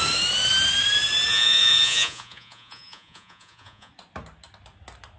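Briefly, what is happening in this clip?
A compressed-air blow gun hissing into a 3D-printed PLA finned spinner wheel, the wheel spinning up with a whine that climbs in pitch.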